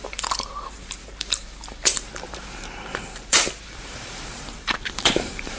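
Close-miked wet licking and mouth sounds as milkshake is licked off fingers, broken by three sharp wet pops, the loudest about three and a half seconds in.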